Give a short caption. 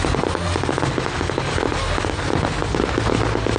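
Wide starmine fireworks firing in fan-shaped volleys.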